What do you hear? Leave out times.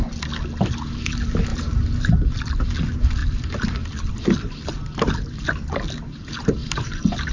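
Water lapping against a bass boat's hull, with scattered light knocks and clicks at irregular intervals.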